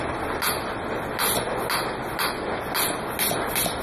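A weed eater's two-stroke engine, converted to run on compressed air through a solenoid valve, running slowly. Each stroke gives a sharp click-and-puff, about one every two-thirds of a second at first, quickening to nearly three a second near the end as the engine speeds up.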